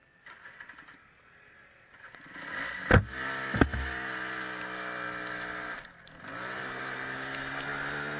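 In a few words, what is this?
kart engine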